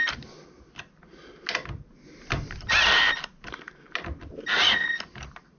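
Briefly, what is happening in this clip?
Cordless drill-driver running in four short bursts, each a whine that spins up, driving the Allen bolts of a bike kickstand tight with its torque clutch set to 14. Light clicks of handling between the bursts.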